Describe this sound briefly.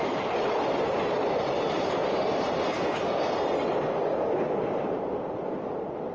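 A JR Freight EF210 electric locomotive and its long container freight train passing close at speed, a loud steady rush of wheels on rail with clickety-clack over the rail joints.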